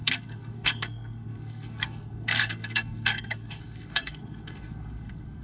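Needle-nose pliers clicking against metal as they turn the small locking nuts that hold a caliper cover on a brake caliper. It is an irregular string of light metallic clicks and clinks.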